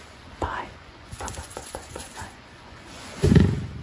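Soft mouth clicks and breaths close to a sensitive ASMR microphone, followed about three and a half seconds in by a short, loud, low vocal sound.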